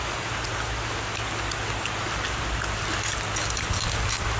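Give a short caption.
Large knife cutting into a whole roasted pig.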